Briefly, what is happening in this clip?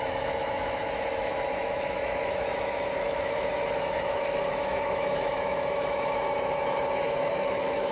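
Sound-fitted OO gauge model of a Class 55 Deltic diesel locomotive: its sound decoder plays the steady running note of the Napier Deltic engines through the model's small speaker, growing louder as the locomotive approaches.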